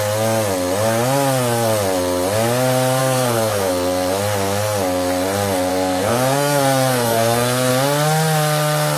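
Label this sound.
chainsaw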